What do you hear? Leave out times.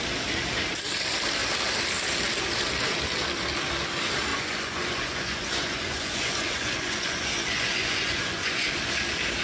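Lego toy trains running on plastic track: a steady whirring hiss of small motors and wheels, with faint clicks over the track joints.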